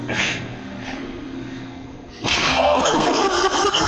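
A man falling off a balance ball onto a rubber gym floor: a sudden loud crash about two and a half seconds in, followed at once by loud excited shouting.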